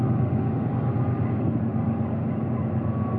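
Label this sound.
freight train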